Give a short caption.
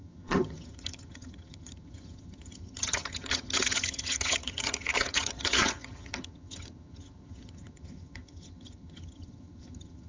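A sharp click.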